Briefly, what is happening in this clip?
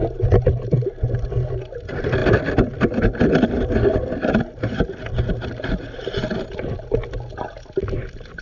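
Muffled water noise of an underwater camera, a low rumble with scattered sharp clicks.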